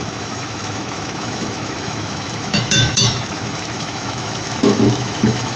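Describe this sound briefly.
Rice and chickpeas boiling hard in an aluminium pot, a steady bubbling hiss as the water cooks down into the rice. A few short metal clinks and knocks of the lid or spoon against the pot sound over it.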